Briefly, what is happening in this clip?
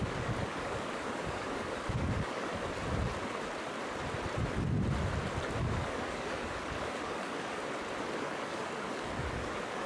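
Stream water running over a stony riverbed.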